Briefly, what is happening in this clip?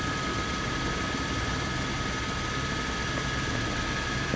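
Helicopter turbine engine and main rotor running on the ground, heard from inside the cockpit as a steady rotor drone.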